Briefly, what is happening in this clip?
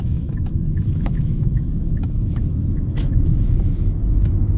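Low rumble of a vehicle in motion, heard from on board, with road and wind noise.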